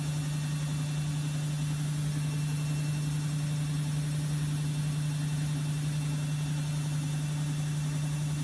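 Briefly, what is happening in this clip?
Bosch WFG2020 front-loading washing machine spinning its drum at a steady high speed: a loud, constant motor hum with a faint hiss above it.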